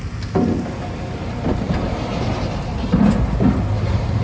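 A heavy pallet with its box being shifted about on a truck's metal liftgate as the pallet jack is pulled out from under it. A few knocks and scrapes, the loudest about two and a half seconds in, over a steady low hum from the truck.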